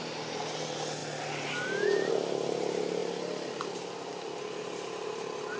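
Motor engine running steadily, swelling about one and a half seconds in and then holding a steady hum. A few short, rising high chirps sound over it, one about one and a half seconds in and two near the end.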